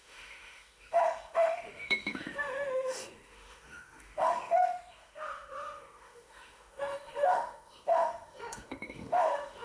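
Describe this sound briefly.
A dog barking repeatedly in short runs of two to four barks.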